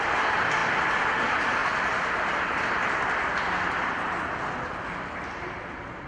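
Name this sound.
applause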